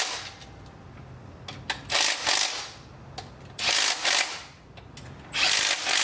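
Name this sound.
ratchet wrench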